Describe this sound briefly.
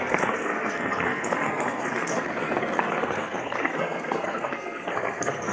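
Steady rain falling, an even hiss and patter of many drops on the lane and surroundings, unchanging throughout.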